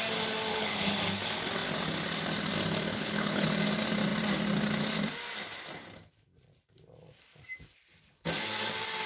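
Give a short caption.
Small handheld electric saw cutting through an OSB subfloor sheet, running steadily under load.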